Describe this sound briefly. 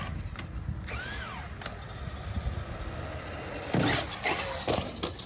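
Traxxas Revo 2.0 RC truck driving down the street, its motor whine sweeping up and down in pitch as it speeds up and slows.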